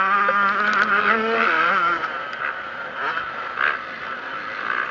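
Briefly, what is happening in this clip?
Yamaha YZ125 two-stroke motocross engine revving hard, its pitch climbing and dropping again and again with throttle and gear changes.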